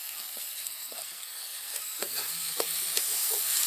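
Prawn and tomato masala sizzling in an iron kadai while a metal spatula stirs it, scraping and knocking against the pan. The sizzle gets louder toward the end as the stirring goes on.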